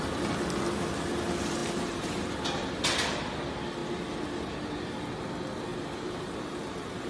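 Plastic and waste recycling shredder line with its belt conveyor running: a steady machine din with a constant hum, and one sharp crack about two and a half seconds in.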